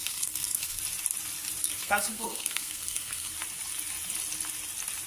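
Cut okra pieces sizzling in hot oil in a pan: a steady hiss with fine crackling.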